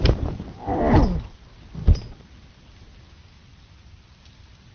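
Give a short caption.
A scuffle: loud cries from a voice.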